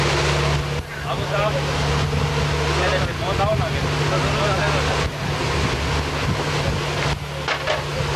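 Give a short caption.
A boat's engine running with a steady low drone.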